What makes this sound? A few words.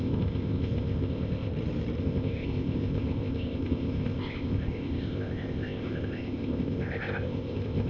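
motorcycle engine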